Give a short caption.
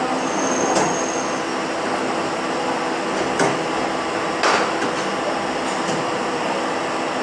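Vertical injection moulding machine running with a steady hum of several level tones.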